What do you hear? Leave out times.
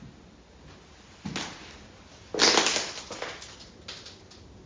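Footsteps crunching and scraping over debris on a wooden floor: a handful of separate steps.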